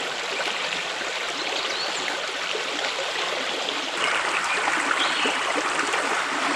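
Small forest stream flowing: a steady rush of water that gets a little louder about four seconds in.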